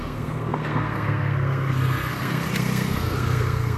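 Road traffic: a motor vehicle's engine running close by, with a steady low engine note that swells slightly midway and eases off near the end.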